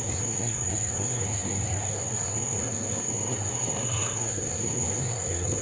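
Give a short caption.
Steady, high-pitched drone of an insect chorus, unbroken throughout, over a low rumble.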